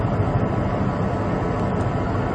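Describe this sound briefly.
Steady, unbroken engine drone with a dense rumble and faint steady tones, loud throughout.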